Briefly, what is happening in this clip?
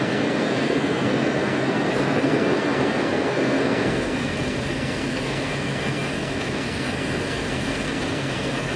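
A long train of ore hopper cars rolling past close by: the steady rumble and clatter of steel wheels over the rails.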